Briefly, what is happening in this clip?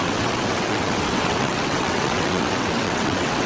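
Fast white-water river rushing over rocks, a loud steady roar of water.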